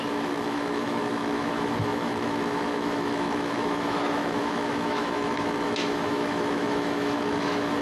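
Steady electrical hum and hiss of an old videotape recording, with a faint knock about one and a half seconds in and a small click about five and a half seconds in.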